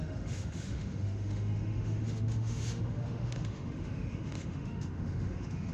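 A car driving on a paved road, heard from inside the cabin: steady rumble of engine and road noise, with a low hum that swells for a couple of seconds in the middle and a few light clicks.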